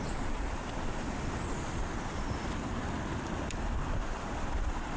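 Steady rush of wind on the microphone and tailrace water. Over it, a baitcasting reel's spool whirs through a cast, a faint high whine that falls in pitch over about two seconds, and the reel clicks sharply once a little later.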